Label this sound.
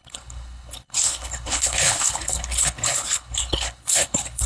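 leaves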